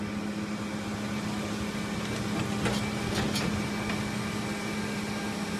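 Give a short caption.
Tractor engine running steadily under load, driving a Lely Welger round baler-wrapper combination, with a constant low drone.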